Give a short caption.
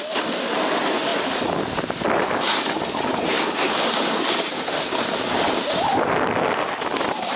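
Steady rushing noise of wind buffeting the microphone and skis hissing through deep powder snow on a downhill run, swelling and dipping as the skier turns.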